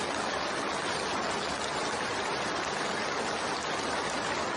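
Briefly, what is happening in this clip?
Steady rain falling on a wet surface: an even hiss of many drops that holds unchanged throughout.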